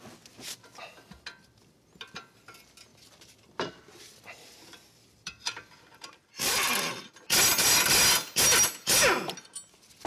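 Light metallic clicks of a hand wrench on the caliper bracket bolts, then a pneumatic air ratchet running in four short bursts, the loudest sound, as it spins out the 15 mm caliper bracket bolts.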